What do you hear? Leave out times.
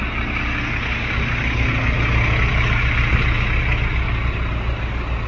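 The truck's 310 bhp turbo Euro 5 diesel engine idling steadily with a low rumble.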